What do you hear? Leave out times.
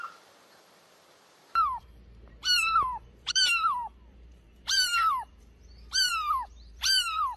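Kittens meowing. First a few high mews from newborn kittens.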